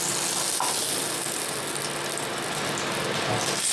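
Fried koi fish sizzling in hot mustard oil in a nonstick frying pan as they are lifted out with a wooden spatula: a steady sizzle, a light click about a second in, and a brief louder burst of sizzling near the end.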